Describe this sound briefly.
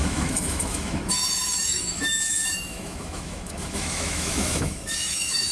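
Covered hopper cars of a grain train rolling past: a steady rumble of steel wheels on rail, with short high-pitched wheel squeals coming and going.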